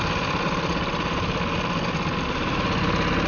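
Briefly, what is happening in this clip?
Small Mercury kicker outboard motor running steadily at trolling speed, a constant even drone.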